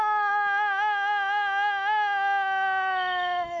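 A woman's long, loud, drawn-out wail, held on one wavering pitch, sliding down and fading just before the end.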